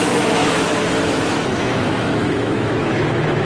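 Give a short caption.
A field of dirt-track modified race cars running laps, their V8 engines at racing speed with pitch rising and falling as cars come past.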